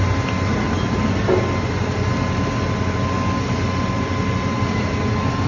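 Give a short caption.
Hitachi hydraulic excavator's diesel engine running steadily with a high whine, while its bucket breaks into a house's walls and roof. Sharp knocks and cracks of breaking structure come at intervals.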